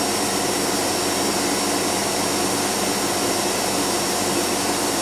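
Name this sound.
bench grinder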